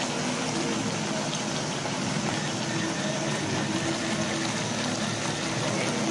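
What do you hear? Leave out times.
Bhatura dough deep-frying in hot oil in a steel kadhai, a steady bubbling sizzle.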